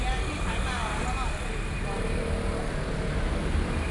Jing’an Rd., Zhonghe Dist., New Taipei City - Noisy street
walking in the Noisy street, Sony PCM D50 + Soundman OKM II
29 September 2012, 14:13